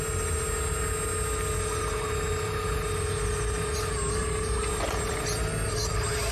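Hydraulic pump of a radio-controlled CAT long-boom excavator model whining steadily as the boom and arm move, with a single click about five seconds in.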